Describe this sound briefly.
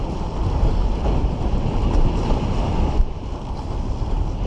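Wind noise on the microphone and water rushing and splashing along a Bic Bamba windsurf raceboard under sail, steady and loud.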